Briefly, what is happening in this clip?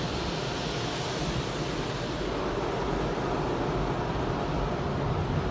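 Automatic car wash heard from inside the car's cabin.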